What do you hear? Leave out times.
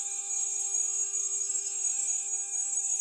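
Router spindle on a CNC machine, running at about 12,000 RPM while a 3 mm carbide endmill mills half-inch polycarbonate: a steady, high-pitched whine with a steady lower tone under it.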